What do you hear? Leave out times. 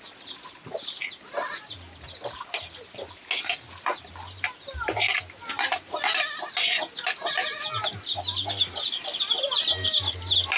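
Chickens clucking, with many sharp knocks and clatters.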